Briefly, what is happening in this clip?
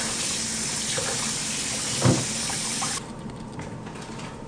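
Kitchen tap running into a steel pot in a stainless steel sink while hands rinse and swish crab pieces in the water: a steady splashing hiss.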